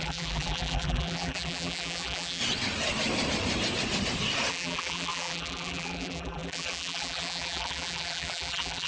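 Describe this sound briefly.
Electric angle grinder with a sanding disc running against hardwood: a steady high motor whine over a rough, rapid rasping as the disc sands the carved surface.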